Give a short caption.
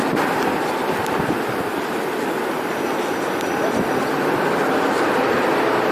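Chiltern Railways Class 165 diesel multiple unit approaching, its diesel engines running in a steady hum that swells slightly, with a few faint clicks.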